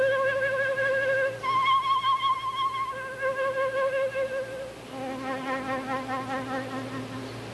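A concert flute playing four long held notes with vibrato, demonstrating its range: a middle-register note, a leap up an octave, back down to the first note, then a drop to a low note an octave beneath it.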